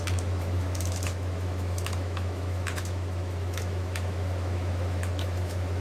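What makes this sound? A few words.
sprinkle shaker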